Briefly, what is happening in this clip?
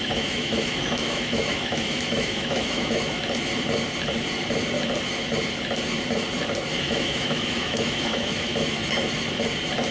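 Model steam beam engine running smoothly on steam: a steady hiss of steam with a fine, fast ticking of its moving parts.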